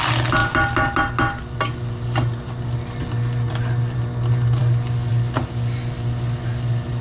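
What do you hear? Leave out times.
Cookware clatter: a plastic spoon stirring and clinking in a saucepan and pans being handled on a glass-top electric stove, over a steady low hum.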